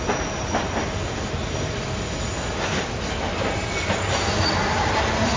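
Train running on rails: a steady rumble with a few clicks, then thin high wheel squeals from about three-quarters of the way in, slowly getting louder.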